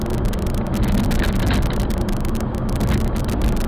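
Car driving at road speed, with steady engine and road noise heard from inside the cabin through a dashcam's microphone. The recording is loud and full of constant crackling clicks.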